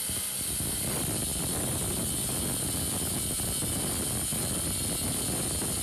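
Angle grinder running under load, its disc cutting into the metal casing of a fridge compressor, with a steady high whine over the grinding noise.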